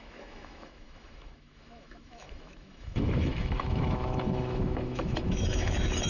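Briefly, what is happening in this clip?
Wind rushing over the microphone, with the crunch and rattle of a gravel bike on a bumpy dirt singletrack.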